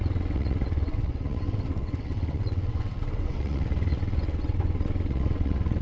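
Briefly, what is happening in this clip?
Engine of a 2021 Honda Pioneer 520 side-by-side, a single cylinder, running steadily as it drives over rough ground, with occasional rattles of the body.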